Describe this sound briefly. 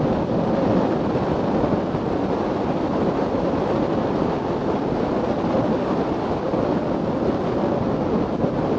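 Wind noise on the microphone over the steady running of a Mitsubishi Pajero off-roader.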